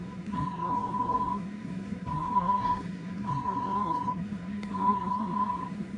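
Small CNC router's stepper motors whining at one steady pitch four times, each about a second long, as an axis is jogged with presses on a wireless remote. A steady low hum runs underneath.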